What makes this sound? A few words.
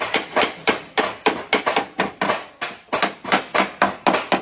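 angle grinder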